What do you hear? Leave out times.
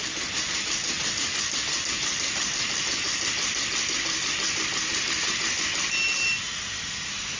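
Unitree A1 quadruped robot trotting.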